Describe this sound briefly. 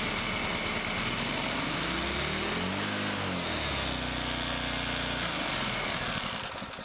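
GX200-clone single-cylinder engine with a 3D-printed Roots supercharger revving up and falling back several times in short throttle pulls, with fuel poured into the intake by hand. It makes some boost pressure at no load.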